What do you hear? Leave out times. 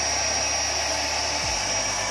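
Bajaj Majesty electric hand mixer running at a steady speed, its twin beaters whipping thick cream in a bowl: a constant high motor whine over a rushing noise.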